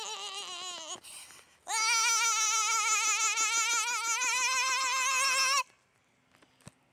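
A young child's high, wavering yell, a pretend attack cry: the first trails off about a second in, and the second is held for about four seconds before stopping abruptly.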